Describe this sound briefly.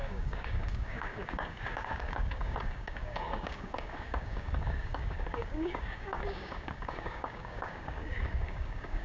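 Runners' footsteps on a rocky dirt trail.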